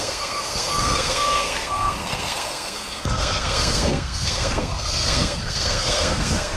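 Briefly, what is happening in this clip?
Wind rushing over the microphone of a camera on a BMX bike riding a track at speed, with tyre noise and knocks and rattles over the jumps.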